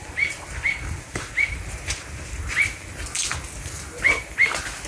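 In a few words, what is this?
bird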